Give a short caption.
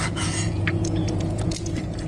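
A cleaver slicing through stuffed pork intestine rolls, its blade knocking and clinking on the board in irregular strokes, over a steady low hum.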